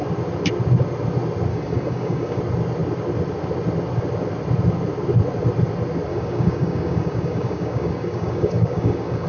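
Low, steady room and bench noise with a faint hum, and two small clicks about half a second and half a second in.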